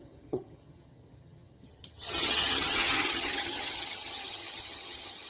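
Hot oil tadka with whole red chillies and cumin seeds poured from a frying pan into a pot of kadhi: a loud sizzle starts suddenly a little over one and a half seconds in and slowly dies down. A light metal clink under half a second in.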